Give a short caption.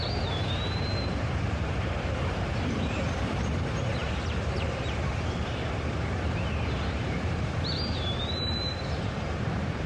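Outdoor birdsong over steady background noise.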